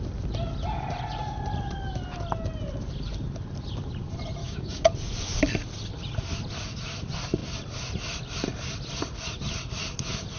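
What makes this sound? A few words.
rooster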